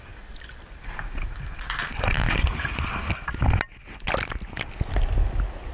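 Water splashing and sloshing as a peacock bass held in a lip gripper is lowered into the water for release, with the loudest splash about two and a half seconds in; then sloshing and gurgling with the camera underwater beside the fish, plus a few sharp knocks.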